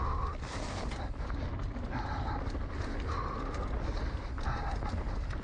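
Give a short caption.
Mountain bike descending a dirt singletrack, heard from a camera riding on the bike or rider: wind on the microphone as a steady low rumble, with the rattle and knocks of tyres and bike going over roots and bumps.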